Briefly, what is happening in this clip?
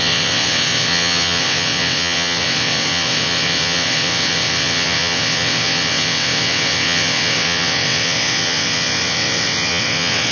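CO2 laser engraving machine at work: a steady hiss of air blowing from the air-assist nozzle over the cutting spot, with the machine's fans and a faint high whine behind it.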